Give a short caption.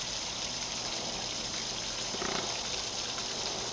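Steady splashing of water falling over a stone waterfall into a garden pond.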